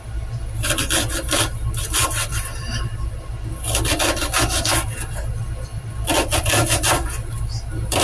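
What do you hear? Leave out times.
Kitchen knife cutting vegetables on a cutting board.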